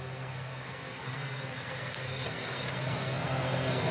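Air Tractor 402B crop duster's Pratt & Whitney PT6A turboprop engine and propeller approaching low, a steady drone with a high whine growing steadily louder. A single sharp click comes about two seconds in.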